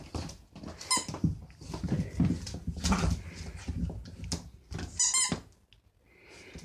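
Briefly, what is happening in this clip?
Rubber squeaky dog toy squeaking.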